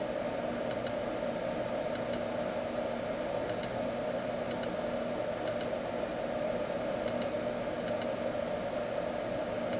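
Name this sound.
computer mouse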